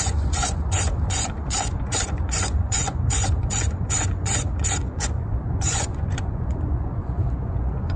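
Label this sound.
ratchet wrench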